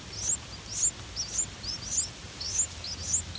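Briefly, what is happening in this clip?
Yellow-vented bulbul nestlings begging.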